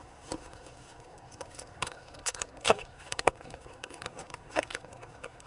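Tucked-in tabs of a long, flat cardboard box being pried open by hand: a string of short, sharp cardboard snaps and scrapes at irregular intervals, the loudest about three seconds in.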